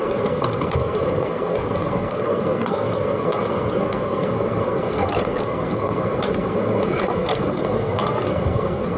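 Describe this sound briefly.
Glass bangles clinking in scattered sharp clicks while a hand kneads dough in a stainless steel bowl, over a steady background hum.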